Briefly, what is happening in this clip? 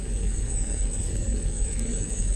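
A steady low rumble under a continuous high-pitched insect trill.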